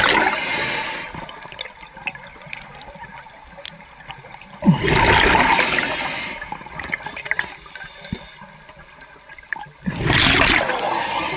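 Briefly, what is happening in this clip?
A diver breathing through a regulator underwater.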